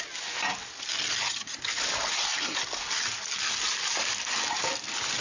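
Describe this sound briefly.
Aluminium foil crinkling and crackling as it is peeled and torn by hand off foil-wrapped baked fish, with many small sharp crackles.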